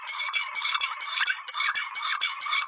Sound effects > Objects / House appliances
stirring-liquid-in-cup
A spoon swirling liquid inside a cup. Recorded with Zoom H6 and SGH-6 Shotgun mic capsule.
stirring, liquid, kitchen, stir, mug